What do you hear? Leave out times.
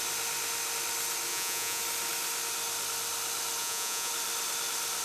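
Belt grinder running with a 120-grit belt over a soft silicone contact wheel: a steady motor whine over belt hiss.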